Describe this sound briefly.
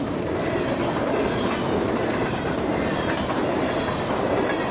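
Freight train of covered hopper cars rolling past close by, the wheels clattering steadily over the rail joints.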